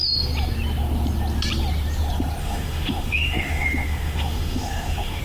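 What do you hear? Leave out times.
Outdoor ambience of birds chirping and calling over a low, steady rumble.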